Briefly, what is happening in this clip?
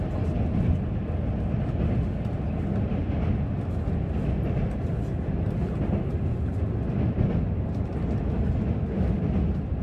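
JR 185 series electric train running at speed, heard from inside the passenger car: a loud, steady traction-motor drone over the rumble of the wheels on the rails while crossing a steel truss bridge.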